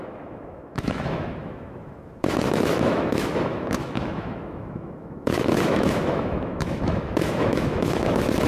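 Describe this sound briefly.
Fireworks display.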